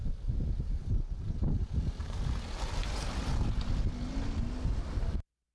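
Rumbling wind noise on the microphone over street traffic sound, which cuts off abruptly about five seconds in.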